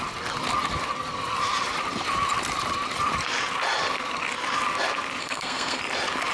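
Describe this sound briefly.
Volition Max electric bike ridden over a dirt trail: tyres rolling and the bike rattling and knocking over bumps.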